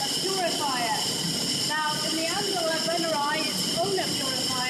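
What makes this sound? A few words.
machinery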